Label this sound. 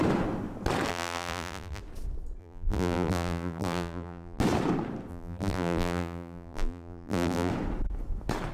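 fireworks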